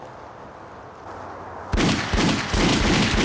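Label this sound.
gunshots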